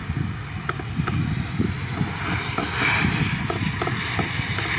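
Wind buffeting the microphone, with irregular pops, over the rumble of aircraft engines.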